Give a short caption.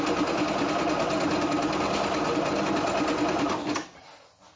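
CNY E960 portable embroidery-sewing machine running steadily in sewing mode, stitching one of its built-in decorative pattern stitches.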